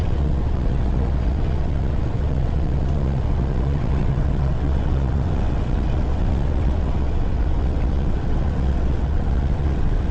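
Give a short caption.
Fishing boat under way.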